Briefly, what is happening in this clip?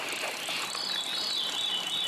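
Steady rush of a flowing creek, with a songbird singing short, high, descending phrases over it several times.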